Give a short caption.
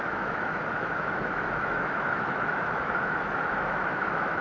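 A mountain stream rushing steadily over rocks.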